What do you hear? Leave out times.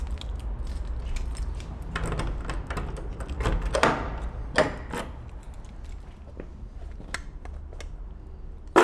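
A bunch of keys jangling and clicking in repeated bursts, with rustling handling noise.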